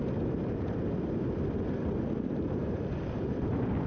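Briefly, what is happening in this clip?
Steady, dense rumble of wind buffeting the camera microphone together with a motorcycle's engine and tyres running along a gravel dirt road at speed.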